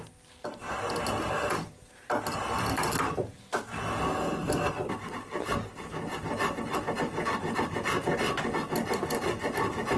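Flat spokeshave scraping along the curved edge of a wooden chair rocker: a few longer strokes, then a run of quick short strokes. It is fairing the curve into the old edge, cutting through the existing finish.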